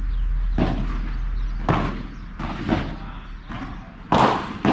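Padel rally: the ball knocked back and forth off solid paddles and bouncing on the court, about six sharp hits at an uneven pace, the loudest about four seconds in.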